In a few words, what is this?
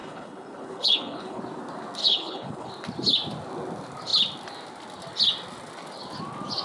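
bird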